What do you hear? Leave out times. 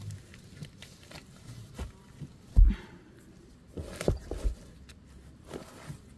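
Heavy river stones being set down and knocked against one another, a few sharp clacks.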